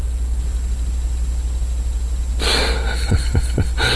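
Steady low hum of a car cabin at a standstill. Near the end a soft breathy rush of noise comes in, with a few faint low thumps.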